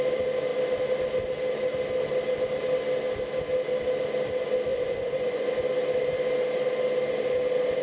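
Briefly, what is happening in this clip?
Incubator fan running with a steady, unbroken hum.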